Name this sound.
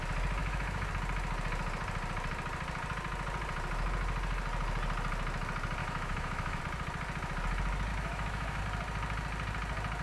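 engine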